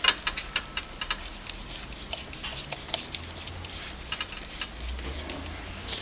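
Small sharp plastic clicks, several a second at first and then scattered, as a screwdriver turns out the screw in the plastic back cover of a Watkins Silent Flow hot tub circulation pump and the cover is worked loose by hand.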